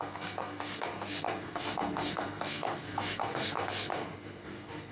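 Pump-mist setting spray bottle (MAC Prep + Prime Fix+) sprayed over the face in quick repeated pumps, a short hiss about four times a second, stopping a little after four seconds in.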